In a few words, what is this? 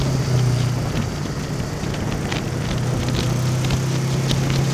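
motorcycle wind noise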